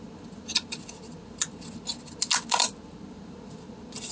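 Paper tabs of a pull-tab lottery ticket being torn open by hand: a few short crisp snaps and rips, the loudest pair a little past halfway.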